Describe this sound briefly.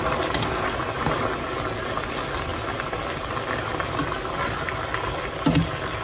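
Chicken wings and black mushrooms braising in oyster sauce, bubbling steadily in a stainless steel pot while a spatula stirs through them.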